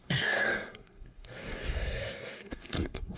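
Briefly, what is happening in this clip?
Handling noises as a just-caught fish is unhooked in a kayak: a few sharp knocks and clicks and two brief rustling, hissing bursts.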